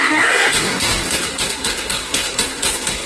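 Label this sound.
tractor engine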